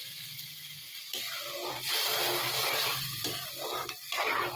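A metal slotted spoon stirring a thin sauce with chopped onion and capsicum in a metal pot. There are several irregular scraping, sloshing strokes, starting about a second in and loudest from about two seconds, over a low steady hum.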